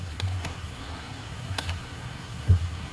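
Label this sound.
computer mouse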